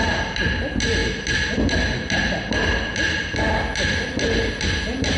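Sharp, evenly spaced taps, a little over two a second, each ringing briefly: a steady beat keeping the tala for Bharatanatyam jati practice.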